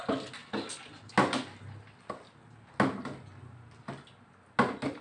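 Plastic water bottle being flipped and landing on a tabletop: three sharp knocks about a second and a half apart, with a fainter one between the first two.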